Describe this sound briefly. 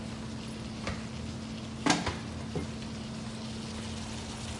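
Food sizzling in a hot pan.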